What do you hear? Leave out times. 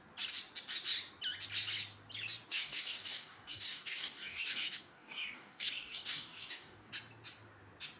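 Caged small parrots, Fischer's lovebirds and budgerigars, chirping in short high-pitched calls.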